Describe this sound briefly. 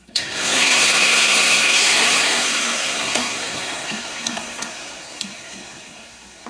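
Vacuum cleaner switched on through the extension cord's repaired outlet switch.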